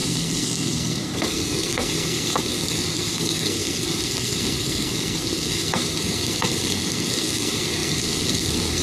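Burger patties sizzling steadily on the griddle of a Coleman two-burner propane camp stove. Five sharp clicks cut through the sizzle, three about one to two seconds in and two more past the middle.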